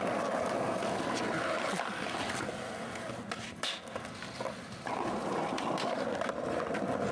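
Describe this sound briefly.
Skateboard wheels rolling on concrete.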